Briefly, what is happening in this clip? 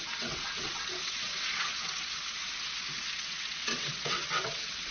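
Cubed potatoes sizzling in hot oil with bell peppers and onions in a cast iron skillet, while a utensil stirs and scrapes the pan in quick irregular clicks and scrapes over a steady hiss.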